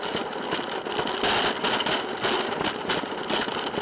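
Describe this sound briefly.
Engine of the rail speeder SPM 4735 running steadily as the car rolls slowly along the track, with a few sharp clacks along the way.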